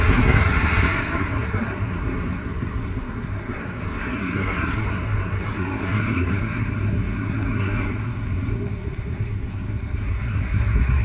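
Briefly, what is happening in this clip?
Wind rushing over the camera microphone of a paraglider in flight: a steady low rumble with a hiss that swells and eases several times.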